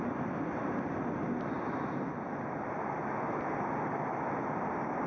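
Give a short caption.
Steady interior running noise of an E5 series Shinkansen at high speed, heard from the passenger cabin: an even, unbroken rush with no clear rhythm.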